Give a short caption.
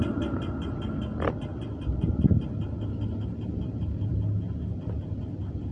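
ForCity Smart Artic X34 tram passing close and pulling away, its running rumble and a high whine fading as it goes.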